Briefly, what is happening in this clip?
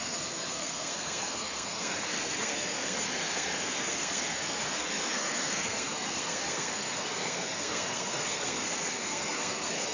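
River water rushing over small rocky cascades into shallow pools.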